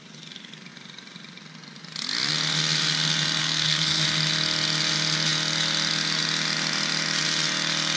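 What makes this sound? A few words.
two-stroke engine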